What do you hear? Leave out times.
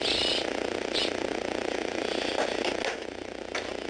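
Small toy gearbox motors and plastic gears of a Lego Technic robot arm vehicle whirring in about half a dozen short high bursts over a steady hum.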